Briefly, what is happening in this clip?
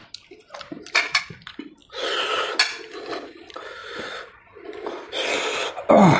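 Close-up wet chewing and lip smacking of a person eating mutton rib curry by hand.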